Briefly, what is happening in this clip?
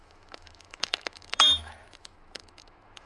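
Wood fire in a small forge crackling, with many sharp pops over a steady hiss.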